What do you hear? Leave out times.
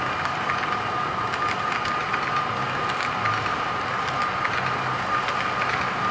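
HO scale model freight cars (trailer-carrying flatcars) rolling past on the track: a steady rolling rumble with light irregular clicks from the wheels over the rails, and a steady high whine running through it.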